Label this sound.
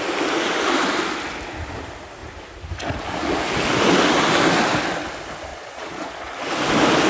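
sea waves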